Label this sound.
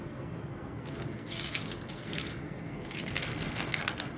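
paper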